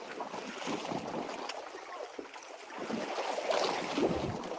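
Sea water sloshing against a fishing boat's hull, with wind on the microphone, swelling louder a second in and again near the end.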